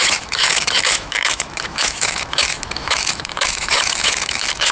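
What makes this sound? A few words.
ferro rod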